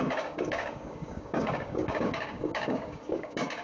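Alpine coaster sled clattering along its metal rails on the lift section: an irregular run of sharp clacks and knocks from the sled and lift mechanism.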